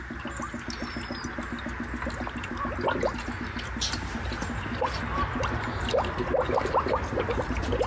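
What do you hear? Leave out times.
Green coolant pouring from a plastic jug into a spill-free funnel on the radiator filler, the stream splashing into the funnel.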